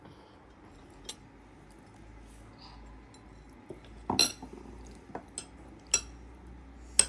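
Spoons clinking against plates and tea glasses at a meal table: a scattered series of short, sharp clinks, the loudest about four and a half seconds in.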